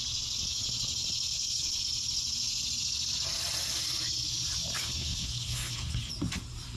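Steady high-pitched chorus of insects, with a faint low hum beneath it. A few light clicks and knocks come in the last couple of seconds.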